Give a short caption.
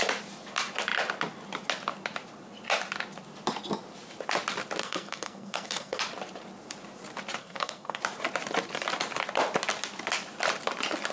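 Latex modelling balloons being twisted and pressed together by hand, making many short, irregular rubbing sounds of the rubber.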